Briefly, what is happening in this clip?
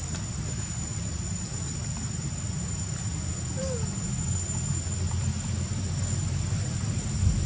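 Steady high-pitched drone of a forest insect chorus, crickets or cicadas, over a low rumble.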